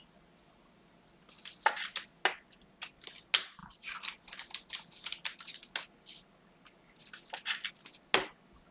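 Trading cards being handled on a table: a quick run of short clicks, taps and rustles starting about two seconds in, with the sharpest click near the end.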